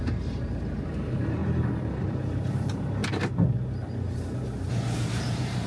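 Campervan engine running and road noise as the van drives, with a couple of brief knocks about halfway through.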